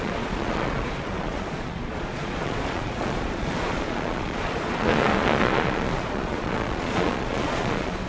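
Rustling of a large sheet-covered sculpture as performers move underneath it: a dense, uneven swishing that swells and fades, loudest about five and a half seconds in.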